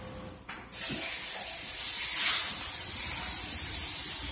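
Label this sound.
hiss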